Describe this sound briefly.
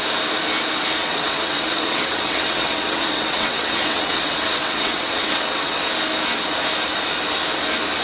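Elio Valeri 4M/65E wood copy lathe running, its cutters or sanding heads working the wooden blanks: a steady, even rasping noise with faint steady hums under it.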